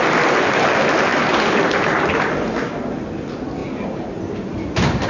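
Audience applause from a large crowd, dying away about two seconds in to a low murmur. A single sharp knock near the end.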